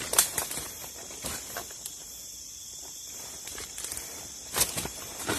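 Footsteps and brushing through dense undergrowth and dry leaf litter: a few crackling steps and leaf rustles near the start and again near the end, quieter in the middle.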